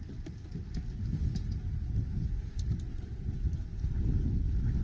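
Wind buffeting the camera microphone on an open sailboat: a loud, gusty low rumble that grows stronger about four seconds in, with a few faint high ticks.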